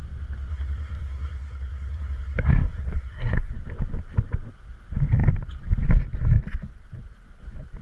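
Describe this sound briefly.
Catamaran under way through open water, heard from a camera on its bow crossbeam: a steady low rumble.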